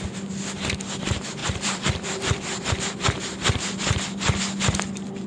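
Spinning reel clicking in a quick, uneven run of about four or five clicks a second as the line is cranked tight against a snagged hook.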